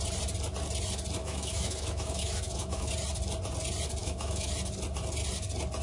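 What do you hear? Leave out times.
Turntable spinning a paint-covered tile.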